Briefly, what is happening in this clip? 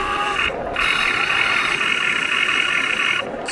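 Huina 1580 RC excavator working its motors.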